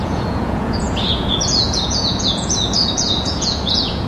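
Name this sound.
birds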